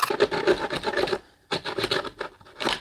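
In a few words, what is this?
hand saw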